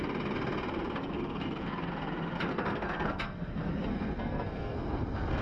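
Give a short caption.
Phoenix Rising suspended roller coaster train heard from a rider's seat: a steady mechanical rumble as it rolls out of the station and climbs the lift hill.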